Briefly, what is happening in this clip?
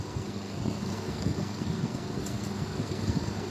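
Semi-automatic hydraulic double-die paper plate machine running with a steady hum.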